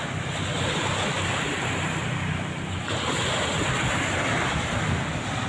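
Small waves breaking and washing up on a sandy shore, with wind buffeting the microphone in an uneven low rumble.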